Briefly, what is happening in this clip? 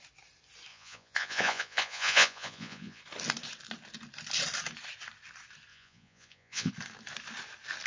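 Paper wrapper of a half-dollar coin roll being torn and peeled open by hand, in irregular tearing and crinkling bursts with a few sharp clicks.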